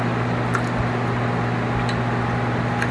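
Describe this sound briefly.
Steady low electrical hum and hiss of a running electric room fan, with a few faint clicks of chewing on a crispy fried chicken wing.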